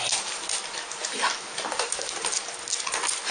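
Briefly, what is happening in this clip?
Dogs' claws clicking and pattering irregularly on a wooden floor as two dogs shuffle and jostle, with a couple of louder scuffles.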